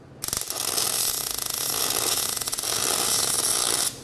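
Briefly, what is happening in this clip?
Arc welding steel brackets: the arc's crackling sizzle runs in two stretches, with a brief break between them.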